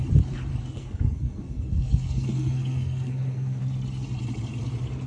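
Steady low motor hum aboard a small boat, with a low thump about half a second in and uneven low rumble underneath.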